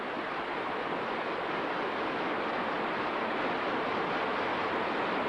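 River water rushing steadily, an even hiss-like roar with no breaks.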